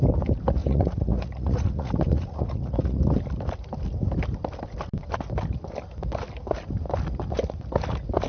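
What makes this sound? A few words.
footsteps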